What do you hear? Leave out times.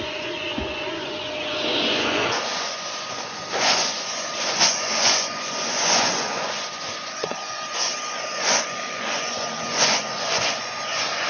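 Vacuum cleaner running steadily with a hose and brush-nozzle wand pushed over car upholstery and door trim.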